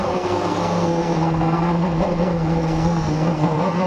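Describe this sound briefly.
Vortex RVXX 125cc two-stroke engine of a KZ2 shifter kart at racing speed.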